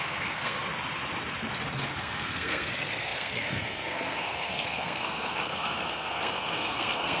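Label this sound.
rain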